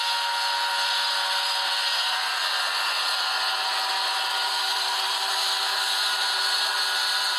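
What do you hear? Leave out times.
Small single-seat ultralight helicopter's engine running steadily while it hovers just above the ground, a continuous buzz whose pitch drifts slightly as the pilot holds the hover.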